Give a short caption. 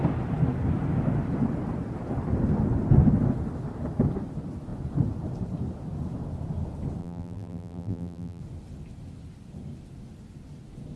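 A thunderclap.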